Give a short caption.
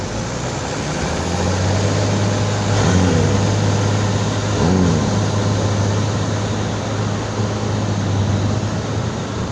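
Farm tractor's diesel engine working steadily as it pushes a boat trailer into the surf.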